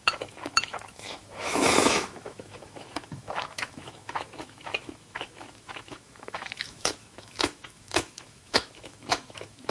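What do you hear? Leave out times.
Close-miked eating of black-bean-sauce ramen noodles: continual wet chewing clicks.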